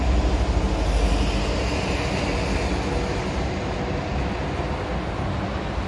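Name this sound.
vehicle traffic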